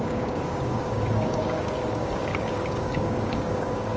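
Water trickling from a plastic bottle into the open pipe on top of an electric centrifugal pump, priming the pump before it is started. It is faint, over a steady hum.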